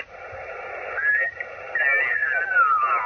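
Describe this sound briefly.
Lower-sideband voice from a Yaesu FT-897 transceiver receiving on the 40 m band, sliding in pitch as the tuning knob is turned across a station.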